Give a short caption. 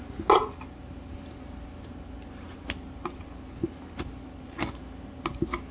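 Blue slime being squeezed, stretched and poked with the fingers, giving sharp sticky clicks and pops at irregular intervals.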